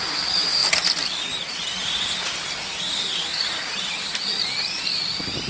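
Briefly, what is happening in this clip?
Several electric 1/10-scale radio-controlled F1 race cars lapping, their motors whining high and the pitch sliding up and down as they accelerate and brake through the corners.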